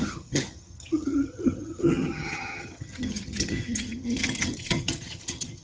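Crispy KFC fried chicken crust crunching and crackling in a scatter of short, light crackles as it is broken up.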